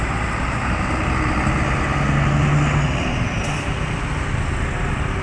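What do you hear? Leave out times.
Street traffic.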